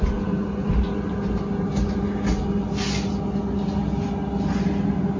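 Open refrigerator running with a low, steady hum. A short click comes at the start and a brief soft rustle about two and a half seconds in.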